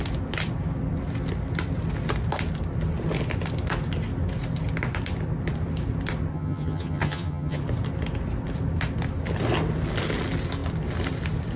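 Hands crushing and squeezing broken chunks and powder of dried dyed blocks: scattered dry crackles and crisp crunches, with a denser stretch of crunching about nine and a half seconds in and again near the end.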